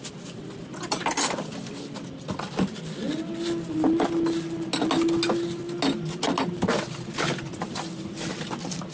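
Parts and packaging of a steel fire pit being unpacked and handled: irregular clinks, knocks and rustling. A steady low tone runs from about two and a half seconds in until near the end.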